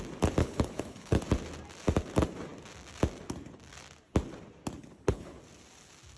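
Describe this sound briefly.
Clobbering Time firework cake firing.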